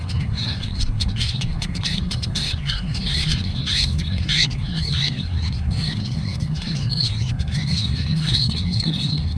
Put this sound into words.
Soundscapes > Nature
A Migratory Bird nesting site on the beach at Perdido Pass on the Alabama Gulf Coast. Nearby boat traffic, car traffic, waves and wind.